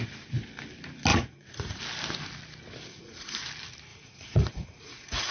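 A boxed item wrapped in bubble wrap being handled and unwrapped: crinkling, rustling plastic with a few sharp knocks, the loudest about a second in.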